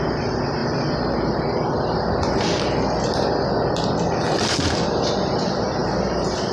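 Steady hiss, with light rustles and clicks from the phone being handled and carried, and a louder sharp double crackle about two-thirds through.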